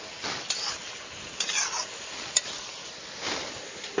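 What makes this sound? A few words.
stirring pan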